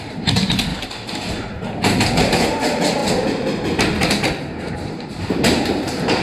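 Rumbling movement noise from a player moving quickly through an indoor airsoft arena, footsteps and gear rubbing near the microphone, with a few sharp knocks near the start and near the end.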